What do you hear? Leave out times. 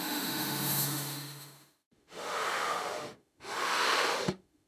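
Sandblast cabinet's blast gun blowing grit onto a weathered wooden baseball bat to strip its surface.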